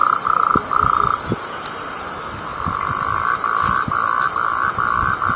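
A frog calling in a steady series of short trilled croaks, about two a second, with a pause of a second or so partway through. A few brief high bird chirps come in around the middle.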